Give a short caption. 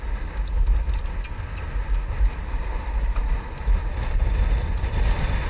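Steady rush of gale wind and sea with wind buffeting the microphone, and a few light knocks.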